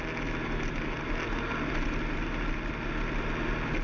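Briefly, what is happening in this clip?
Kawasaki ZX-10R inline-four engine at speed on a race track.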